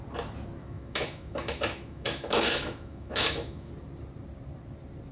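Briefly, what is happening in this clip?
Hand screwdriver working screws in a motorcycle's tail section.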